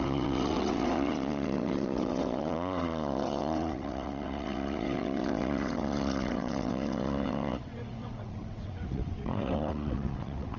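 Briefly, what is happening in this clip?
Rally car engines revving up and down hard through the gears on a loose dirt and sand course, the pitch rising and falling again and again.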